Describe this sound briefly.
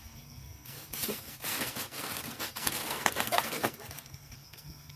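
Fish and shrimp being cleaned by hand.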